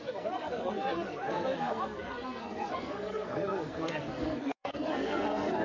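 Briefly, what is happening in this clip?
A crowd of many people talking and calling out at once, overlapping voices with no single speaker standing out.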